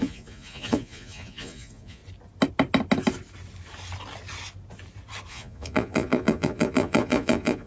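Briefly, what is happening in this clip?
A wire whisk clattering against a stainless steel mixing bowl as a flour-and-egg dough is mixed, with scattered knocks and scrapes.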